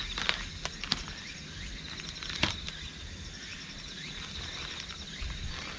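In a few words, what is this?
insect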